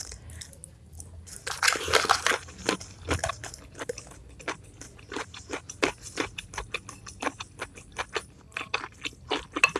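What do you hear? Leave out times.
Close-miked chewing and crunching of raw petai beans and meatball soup, heard as rapid crisp clicks and wet mouth sounds.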